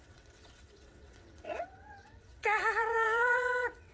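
A high-pitched voice exclaiming in amazement as the foil comes off the bleached hair: a short rising cry about halfway through, then a long drawn-out 'ooh' held at one pitch for about a second near the end.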